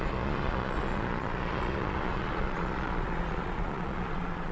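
Distant engine running steadily: a low hum with a rushing noise over it.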